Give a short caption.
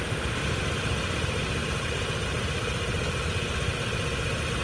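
Steady traffic noise with vehicle engines idling, a low, even hum.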